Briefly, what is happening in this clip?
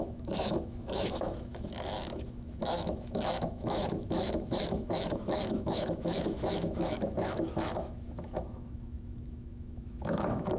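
Hand ratchet wrench clicking in quick back-and-forth strokes as bolts on a sprayer's displacement pump are tightened down.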